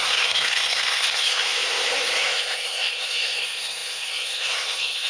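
Ryobi angle grinder cutting a metal nub off the end of a pneumatic screen-door closer's cylinder: a harsh, steady grinding hiss over the motor's whine. The whine dips in pitch about one and a half seconds in as the disc bites, then recovers and holds.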